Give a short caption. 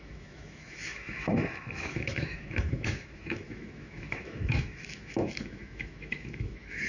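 Scattered small clicks and knocks of a plastic rail piece being handled and fitted by hand, with an Allen key working small screws.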